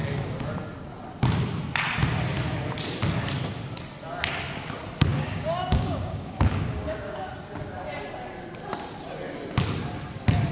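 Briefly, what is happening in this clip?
Basketballs bouncing on a hardwood gym floor: irregular thuds throughout, with no steady rhythm. Indistinct voices of players talking underneath.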